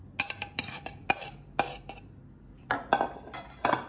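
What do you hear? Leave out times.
Metal spoon clinking and scraping against a stainless steel bowl as thick yogurt is worked into it.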